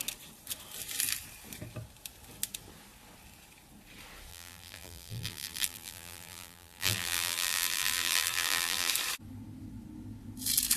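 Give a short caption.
Crepe batter sizzling in a hot non-stick frying pan as it is ladled in and spread.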